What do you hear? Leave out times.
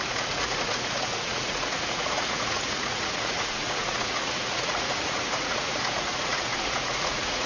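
Added rain sound track: steady falling rain, an even hiss with faint scattered drop ticks.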